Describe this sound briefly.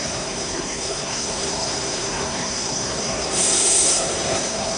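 Rotating inner-cooling film blowing machine running: a steady rush of air from its cooling blowers and ducts mixed with the extruder drive.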